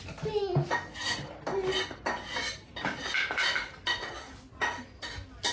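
Irregular clinks and clatters of hard objects, like kitchenware being handled, scattered throughout and loudest about three seconds in.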